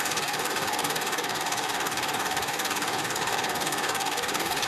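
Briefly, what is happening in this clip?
Super 8 film projector running steadily: a continuous mechanical whir and clatter with a constant hum underneath, unchanged throughout.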